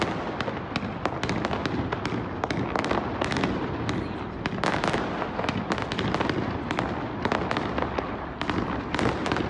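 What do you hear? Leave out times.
Fireworks display: a dense, unbroken run of rapid bangs and crackling bursts from aerial shells.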